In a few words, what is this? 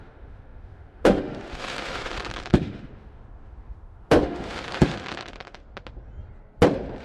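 fireworks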